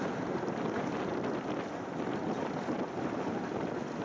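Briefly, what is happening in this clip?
A tram running steadily along its tracks, a continuous low running rumble, with wind rushing over the microphone.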